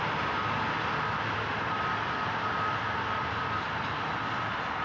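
Subway train running along the track: a steady rush and rumble of wheels on rails, with a faint high whine coming and going.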